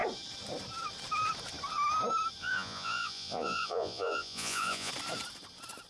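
Dog barking several times over a steady high insect drone, with short high chirps repeating about twice a second.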